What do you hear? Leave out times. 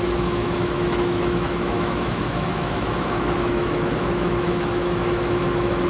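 SCMI Sandya 5 wide-belt sander starting up.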